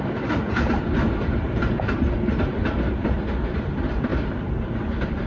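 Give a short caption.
New York City subway train on the L line running on the track.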